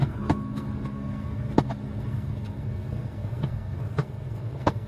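Kitchen work sounds: a steady low hum with scattered sharp clinks and taps of utensils, the loudest a little over halfway in and again near the end.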